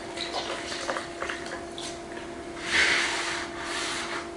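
Damp cloth being rubbed over a freshly sanded wooden countertop to wipe off the dust, with a few small clicks and knocks early on and the strongest wiping stroke about three seconds in. A faint steady hum runs underneath.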